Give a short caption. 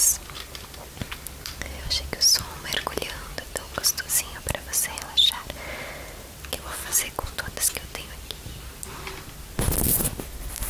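Fingers squishing and pressing a grainy foam slime full of beads close to a phone microphone, making many small sticky crackles and pops.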